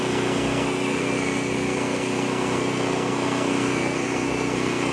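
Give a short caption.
The Frontier OS23 sawmill's 10 hp Briggs & Stratton engine runs steadily as the band blade saws through a black cherry log.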